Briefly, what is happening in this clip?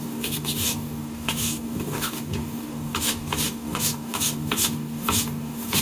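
Kitchen knife slicing raw chicken breast on a wooden cutting board.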